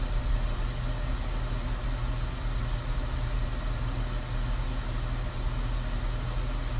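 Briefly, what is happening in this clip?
A steady low rumbling hum of ambient background noise, even and unchanging throughout.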